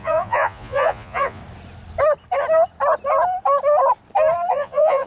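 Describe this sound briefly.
Beagles baying as they run a rabbit's scent line.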